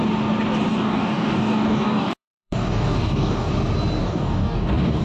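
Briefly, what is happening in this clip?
Bus terminal ambience: a parked coach's engine idling with a steady hum under people's background chatter.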